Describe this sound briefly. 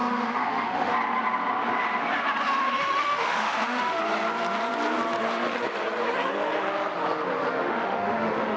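Toyota JZX100 Chaser's straight-six revving hard through a drift, its pitch swinging up and down with the throttle, heard from inside the cabin.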